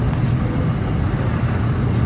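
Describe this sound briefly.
Diesel engine of a MAN TGM 18.290 recycling truck running with a steady low rumble, with a few short sharp clinks or knocks.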